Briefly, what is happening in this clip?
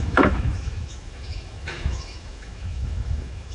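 A hammer nailing into the edge of a timber pallet.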